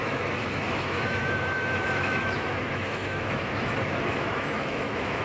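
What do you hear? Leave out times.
Steady city traffic and road noise of a vehicle driving through streets, an even rumble and hiss.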